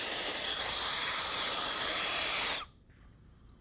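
Brazing torch with a Harris Inferno tip, its flame hissing steadily. The hiss cuts off abruptly about three-quarters of the way through.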